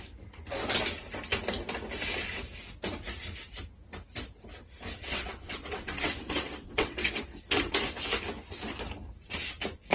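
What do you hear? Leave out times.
Rustling and crinkling as a vinyl record is worked back into its protective sleeve: an irregular run of soft crackles and scrapes from handling the sleeve.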